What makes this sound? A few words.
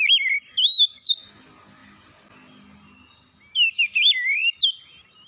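magpie-robin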